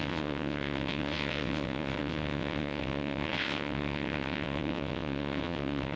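Industrial mill machinery running: a steady, loud mechanical hum and drone with a pulsing tone, with a few brief hissing swells rising over it.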